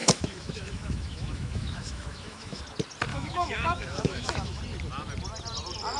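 A football being kicked on a grass pitch during a passing drill: sharp thuds of boot on ball, one a fraction of a second in and another about three seconds in, over a low outdoor rumble.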